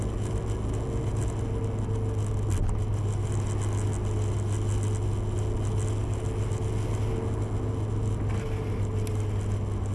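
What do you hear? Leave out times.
Car's engine and road noise heard from inside the cabin: a steady low hum with tyre noise, broken by a few sharp knocks.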